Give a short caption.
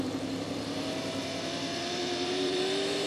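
Modified small-block V8 pulling trucks running at full throttle while dragging a pulling sled.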